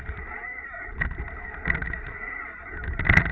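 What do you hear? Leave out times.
A rowing eight moving through the water, heard from its bow: a steady wash of water along the hull.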